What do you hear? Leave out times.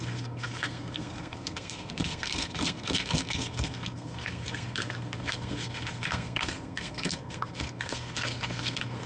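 Fingers kneading and pressing crumbly powdered waffle-mix dough in a small plastic tray: a long run of faint, quick, irregular scratchy clicks as fingertips and dough rub and tap against the thin plastic.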